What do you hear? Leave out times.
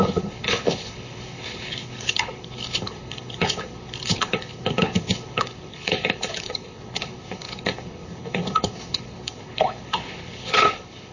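Raw carrots being cut into chunks with a knife, the pieces dropping into a pot: an irregular run of crisp snaps and knocks.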